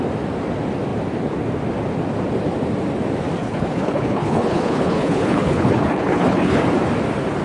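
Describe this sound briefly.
Ocean surf breaking on a sandy beach and washing up the sand, a steady rushing that swells and eases in three long surges.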